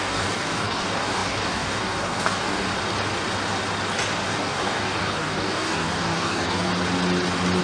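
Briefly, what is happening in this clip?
Steady low engine hum, like a road vehicle running, over urban background noise.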